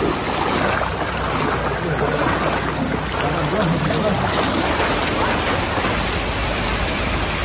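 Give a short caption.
Floodwater rushing steadily, a constant noise of moving water.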